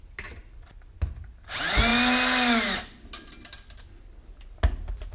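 Cordless drill driving a screw into a wooden board, running once for a bit over a second: its whine rises as it spins up, holds, and drops as it stops. Light clicks and knocks of handling come before and after.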